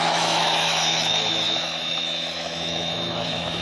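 Small quad bike (ATV) engine running steadily as it pulls away, with a high whine over a low, even drone that eases off slightly as it moves off.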